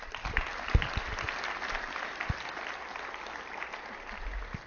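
Audience applauding, strongest at the start and dying away near the end, with a few low thumps in the first seconds.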